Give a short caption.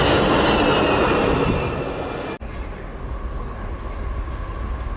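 An Amtrak train led by a GE Genesis diesel locomotive passes close by.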